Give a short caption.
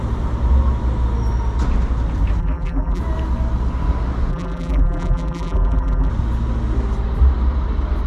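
Road and wind noise inside the cabin of an electric van cruising at highway speed, a strong low rumble with no engine note.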